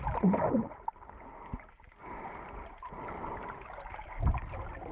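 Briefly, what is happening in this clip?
Sea water sloshing and gurgling around a camera held underwater, with muffled swishes and bubbling surges as it moves through the water.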